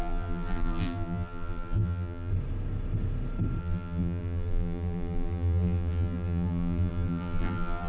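Iyo Railway streetcar running on street track, heard from inside the driver's cab: a steady low rumble of wheels on rail under a thin steady whine, with a few short sharp knocks, the loudest about one and a half seconds in.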